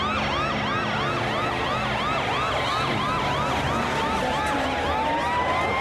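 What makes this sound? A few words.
siren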